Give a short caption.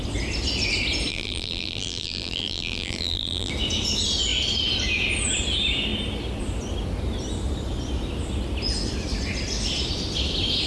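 Several small birds chirping and singing in a continuous chorus, busier in waves, over a faint steady low background noise.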